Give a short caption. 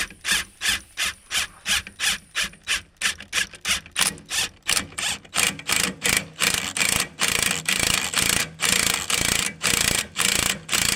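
DeWalt cordless impact wrench driving the screw of a rusted scissor jack that presses down on a small tractor tire to break its bead.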